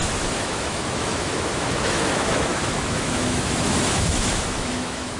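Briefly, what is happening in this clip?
Ocean surf breaking and washing up a sandy beach.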